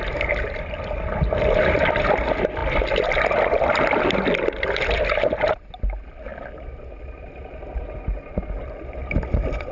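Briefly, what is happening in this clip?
Seawater rushing and gurgling over an underwater camera as it moves among swimming dolphins.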